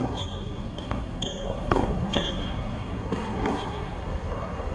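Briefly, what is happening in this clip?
Tennis rally.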